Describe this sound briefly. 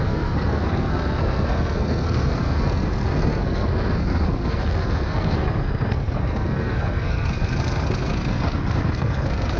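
Kart engine running continuously at racing speed, heard from on board the kart, with small drops in level as it comes off the throttle for corners.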